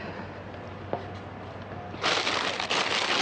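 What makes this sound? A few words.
plastic bags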